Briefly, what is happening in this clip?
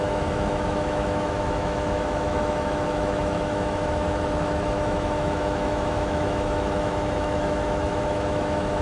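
Steady cockpit noise in a Boeing 737 Classic full flight simulator: a constant rushing hiss with a hum of several steady tones, the simulated engine and airflow sound of a climb-out with the left engine failed. It holds level, with no changes.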